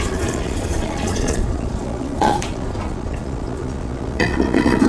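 Water poured from a measuring cup into a glass jar of dry cement mix, then a single knock as the cup is set down on the table. Near the end, clicks and scraping as the jar's metal lid is put on.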